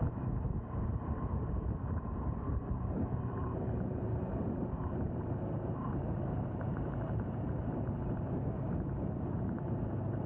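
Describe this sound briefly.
Royal Enfield Scram 411's 411 cc air-cooled single-cylinder engine running under way, over road and wind noise.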